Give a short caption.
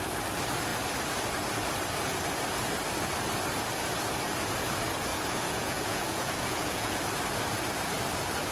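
Waterfall close by: a loud, steady rush of falling water, even and unbroken throughout.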